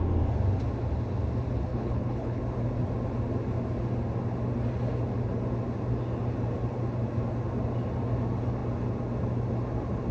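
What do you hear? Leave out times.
Rubber-tyred Busan Metro Line 4 light-metro train in a tunnel.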